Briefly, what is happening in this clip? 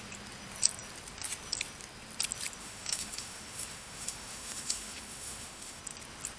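Close-up eating sounds: chewing, with scattered sharp little clicks and taps from chopsticks and a plastic spoon working at fish in a styrofoam takeout box.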